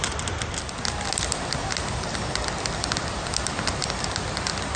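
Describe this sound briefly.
Small wood campfire crackling: an irregular run of sharp snaps and pops, with a few louder cracks now and then.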